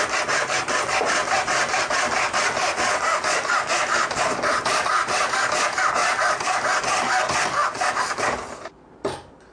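Nobex-style hand mitre saw crosscutting a timber board, with a steady run of quick, even back-and-forth saw strokes. The sawing stops near the end, as the cut goes through.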